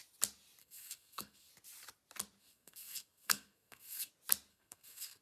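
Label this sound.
trading cards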